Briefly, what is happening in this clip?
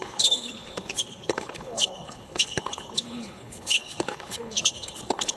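Tennis rally on a hard court.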